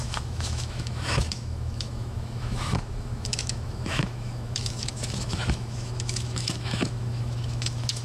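Irregular sharp knocks and clicks, four of them much louder than the rest, about a second or two apart, over a low steady hum.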